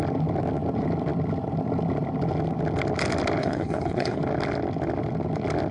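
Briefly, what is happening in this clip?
Steady wind and road rumble on the microphone of a camera riding along the road, with scattered light ticks.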